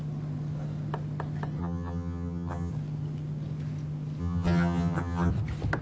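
Table tennis ball clicking: a few light taps in the first half, then, about four and a half seconds in, a quick run of louder sharp knocks of the ball on bat and table. A steady low hum runs underneath.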